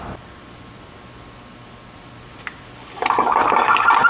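Mostly quiet room tone with one short click, then, about three seconds in, a metal spoon starts stirring and scraping against the sides of a glass measuring cup of liquid soft plastic, with quick clinking.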